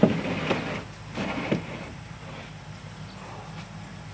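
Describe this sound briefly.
Sheets of OSB plywood knocked against wooden roof framing while being handled.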